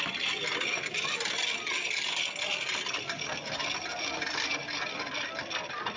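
A crowd talking, with rattling and scraping from a chain hoist and its rope rigging.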